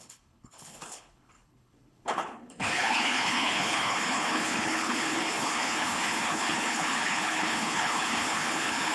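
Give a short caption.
Clicks and knocks of a food processor's plastic bowl and lid being handled and fitted.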